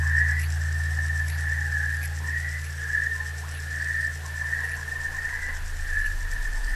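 A steady high-pitched pulsing call, swelling about twice a second, over a low hum that fades away near the end.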